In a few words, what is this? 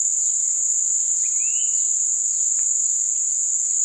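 insects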